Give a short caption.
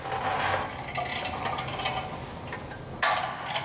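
Pilates reformer in use: the carriage glides on its rails and the ropes run through the pulleys as the legs move in the straps, making soft repeated rattles and ticks.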